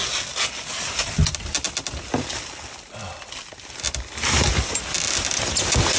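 Scattered knocks, clinks and rustles of someone moving about and rummaging through tools and materials, with the sharpest knock near the end.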